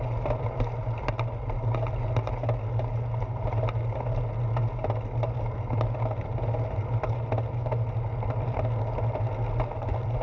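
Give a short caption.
Bicycle rolling fast along a concrete sidewalk, heard through a handlebar-mounted GoPro: a steady low rumble and wind noise, with frequent small knocks from bumps and joints in the pavement.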